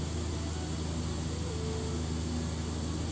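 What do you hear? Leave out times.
Vertical milling machine running with a steady hum and hiss.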